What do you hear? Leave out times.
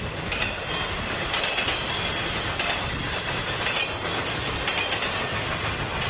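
Intermodal freight train cars (piggyback trailers and double-stack containers) rolling past at steady speed: a continuous rumble with the clickety-clack of wheels over the rail joints.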